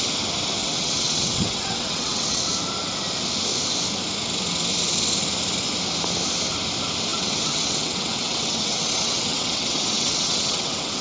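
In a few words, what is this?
insects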